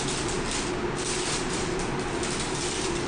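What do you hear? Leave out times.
Paper wrapping of a sterile glove pack rustling and crinkling as it is unfolded by hand, over a steady hum.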